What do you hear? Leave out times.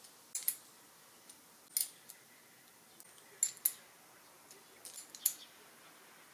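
Small steel bearings, bolts, nuts and a combination wrench clicking and clinking as they are handled and fitted to an aluminium bracket: scattered sharp clicks, some in quick clusters.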